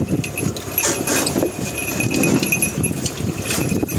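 Wind rumble and boat noise on an open deck at sea, with irregular knocks and a thin intermittent high whine.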